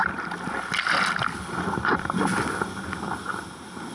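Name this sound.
water splashing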